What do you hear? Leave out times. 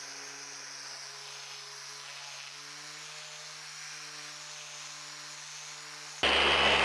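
A faint, steady hum made of a few low tones.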